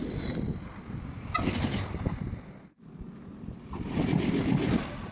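Trains running through a station, a low rumble heavily mixed with wind noise on the microphone. The sound cuts out suddenly about two and a half seconds in, then swells again as another train approaches.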